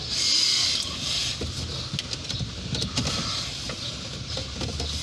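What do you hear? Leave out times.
Hands working plastic dash trim and wiring, with scattered sharp clicks and knocks over rustling handling noise.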